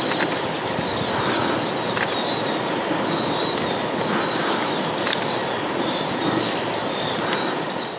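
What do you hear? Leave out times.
Outdoor ambience with birds chirping in the background.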